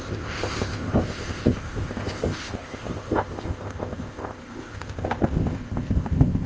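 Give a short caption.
Wind buffeting the microphone aboard a boat in choppy water, with sea and boat noise beneath.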